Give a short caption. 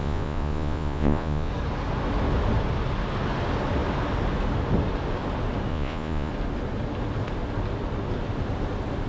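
Road traffic noise heard from a car driving through a city: a steady rumble of tyres and engines, with a few heavier low rumbles swelling up.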